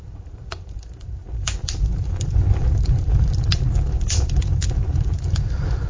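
Crackling log fire: a low, steady rumble of flames that comes up after about a second and a half, with a few sparse, sharp pops.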